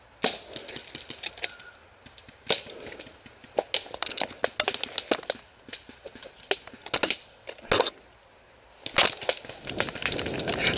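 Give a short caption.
CCI Phantom pump-action paintball marker firing during play: a series of sharp shots and clacks at irregular intervals.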